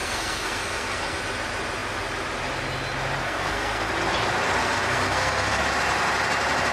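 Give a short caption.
DB class 628.2 diesel multiple unit pulling away: its diesel engine runs up under load.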